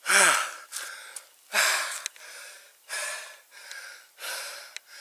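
A man panting hard, out of breath from climbing uphill: quick, heavy breaths in and out about one and a half a second. Near the start and again just under two seconds in, a breath comes out as a loud voiced gasp falling in pitch.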